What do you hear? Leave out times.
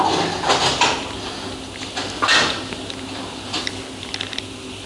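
Bowling alley clatter: a run of knocks and rattles.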